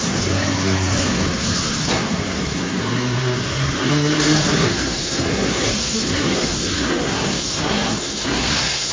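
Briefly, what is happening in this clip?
Steam locomotives hissing.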